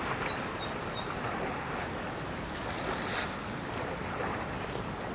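Elephant herd wading through a shallow river: a steady wash of splashing water. About half a second in come three quick rising bird whistles, and faint short high buzzes repeat throughout.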